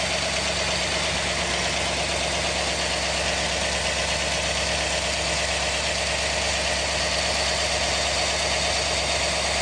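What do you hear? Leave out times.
Ford 312 cubic-inch Y-block V8 of a 1957 Thunderbird idling steadily and evenly.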